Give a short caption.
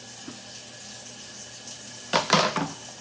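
Kitchen tap running into a stainless steel sink as food is rinsed under it, a steady splashing, with a few sharp knocks and clatters.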